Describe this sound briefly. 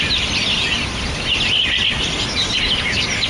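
Several songbirds singing over one another in a continuous chorus of quick, high chirps and trills.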